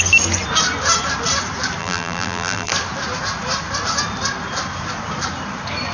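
Bird calls: a quick run of short, evenly repeated calls at the start, then scattered calls, with one sharp click about two and a half seconds in.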